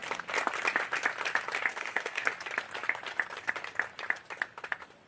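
Audience applauding, many hands clapping together, the clapping thinning out and stopping near the end.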